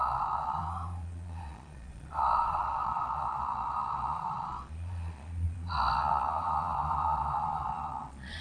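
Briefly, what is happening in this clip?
A woman breathing audibly through the mouth: about six slow, even breaths with pauses between them.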